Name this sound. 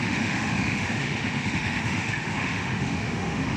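passing train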